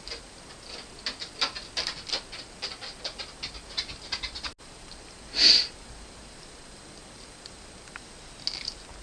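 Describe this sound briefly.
An excited dog's claws clicking and tapping in quick irregular runs on a hard floor.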